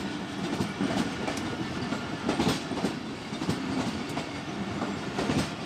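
Passenger train coaches running past close by on the adjacent track: a steady rumble of the running gear with quick, irregular clicks of steel wheels over rail joints.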